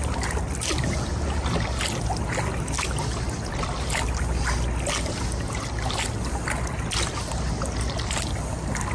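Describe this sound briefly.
Kayak paddling.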